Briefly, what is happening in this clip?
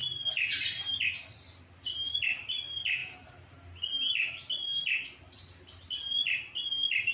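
A prenjak, a small Indonesian warbler-type songbird, calling.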